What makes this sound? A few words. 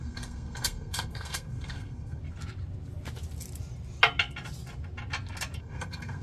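metal nuts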